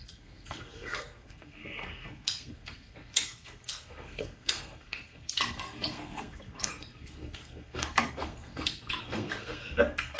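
Close-up eating sounds: chewing and smacking, with metal chopsticks clicking against bowls and dishes. A louder cough comes near the end.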